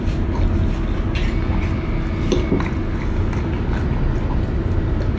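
Pit bulls chewing and licking up apple chunks, with a fork clicking against a ceramic bowl in short clicks and snaps, sharpest about two and a half seconds in, over a steady low hum.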